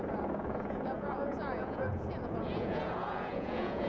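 A large crowd talking and calling out at once, many voices overlapping with no single one clear, over a low steady hum.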